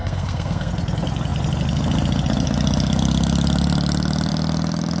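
BMW 700 race car's air-cooled flat-twin engine running, its pitch rising about two seconds in as the car pulls away.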